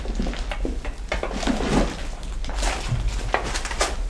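Footsteps crunching and rustling through scattered debris and paper on the floor, with irregular sharp crackles over a low steady rumble.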